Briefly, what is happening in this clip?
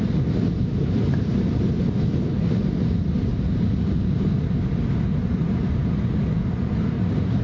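Steady low rumbling outdoor noise, even and unbroken, with no distinct calls or other events standing out.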